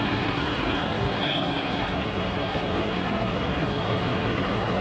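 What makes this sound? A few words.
jet engine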